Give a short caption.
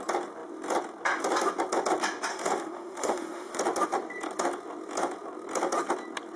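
HP7475A pen plotter running its built-in test plot: rapid, uneven clicking and whirring as the pen carriage and paper drive dart back and forth drawing hatched fill and lettering.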